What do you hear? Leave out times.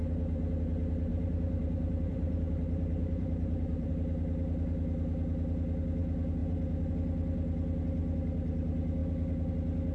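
2016 GMC Sierra's 5.3-litre V8 idling cold after a cold start, heard at the tailpipe through a 3-inch Thrush welded muffler with the resonator deleted: a steady exhaust note.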